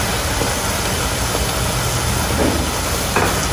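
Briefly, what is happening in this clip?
Beef steaks and minced garlic sizzling steadily in a hot frying pan.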